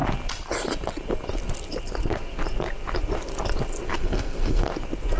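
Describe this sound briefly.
A person chewing mouthfuls of rice and fish curry eaten by hand, with wet smacking and a dense, irregular run of small mouth clicks.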